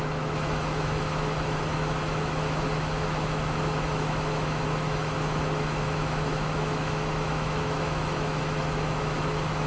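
A steady low hum under an even hiss, with two faint held tones above it and no change in level: constant background noise of the recording.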